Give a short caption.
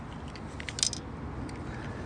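Small, irregular metal clicks and ticks of an Allen wrench turning out the screws that hold the crank mechanism in a patio umbrella pole.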